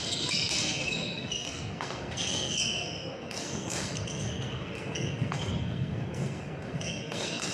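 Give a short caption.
Court shoes squeaking on a sports-hall floor in a rally, many short high squeaks over one another, with a few sharp hits.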